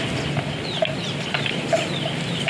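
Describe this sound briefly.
Birds calling: runs of quick, short downward chirps and scattered short lower notes, with sharp clicks now and then over a steady low hum.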